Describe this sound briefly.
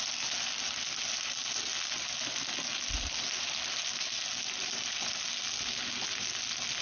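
King mackerel steaks frying in butter in a nonstick pan, a steady sizzle with fine crackling.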